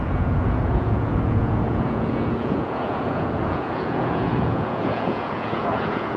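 Boeing 777 twin-jet airliner's engines running at high power as it rolls along the runway: a steady loud rush of jet noise with a faint hum of engine tones underneath.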